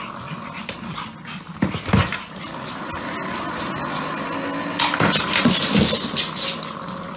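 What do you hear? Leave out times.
Sharp clicks and knocks from a Pomeranian playing at an automatic dog ball launcher on a wooden floor: the ball and the launcher's plastic bowl, and the dog's movements.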